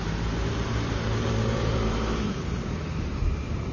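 A low, steady engine-like hum over a constant background rush; the hum's pitched part cuts out about two and a half seconds in, leaving the rush.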